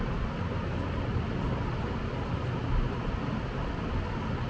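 Steady background noise, an even hiss over a low hum, with one soft low bump about two and a half seconds in.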